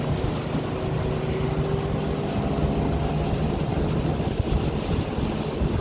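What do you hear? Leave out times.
Small boat's outboard motor running steadily at speed, a constant low hum over the rush of water along the hull and the wake, with wind on the microphone.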